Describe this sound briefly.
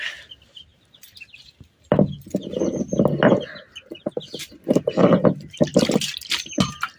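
Hand-held grinding stone scraping back and forth over a wet stone slab (sil-batta), grinding a wet paste.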